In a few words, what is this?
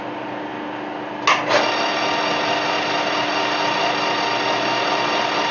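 lathe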